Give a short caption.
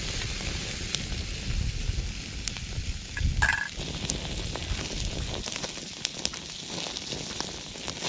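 Steak searing in a wire grill basket over an open wood fire: a steady sizzle with the fire crackling and popping in many sharp little clicks.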